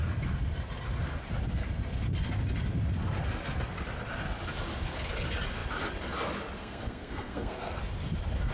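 Covered hopper cars of a grain train rolling by on the rails: a steady low rumble of steel wheels, with now and then a clack over a rail joint.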